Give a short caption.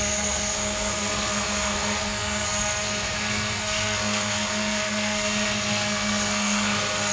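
Small folding quadcopter drone hovering, its propellers giving a steady whining hum.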